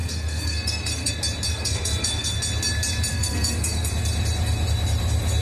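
Diesel-electric locomotive hauling a passenger train slowly past along a station platform. There is a steady low engine rumble with the rolling noise of the train, growing louder as the locomotive passes close by.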